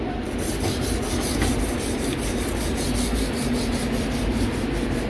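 Chinese cleaver being sharpened on a whetstone: steady scraping of the steel blade across the stone.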